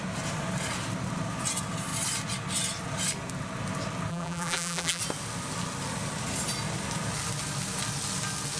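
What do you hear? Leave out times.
Pancake batter frying in oil on a flat-top griddle, a steady sizzle over a constant low hum.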